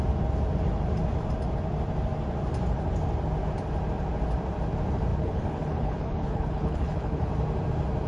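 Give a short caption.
Scania L94UB bus's rear-mounted 9-litre five-cylinder diesel engine running steadily, heard from the rear of the saloon.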